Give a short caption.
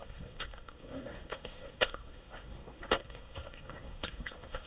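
Close-miked eating sounds from a person eating curry with rice and chicken on the bone by hand: frequent wet mouth clicks and chewing, with squelching as the fingers mix rice and curry.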